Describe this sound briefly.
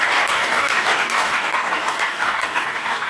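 Audience applauding.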